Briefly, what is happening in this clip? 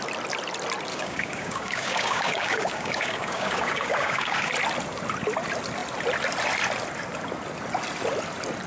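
Shallow creek water trickling and gurgling over gravel.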